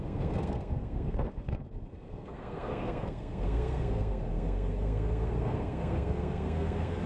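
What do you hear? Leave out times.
Willys M38 jeep's four-cylinder flathead engine pulling up through the gears.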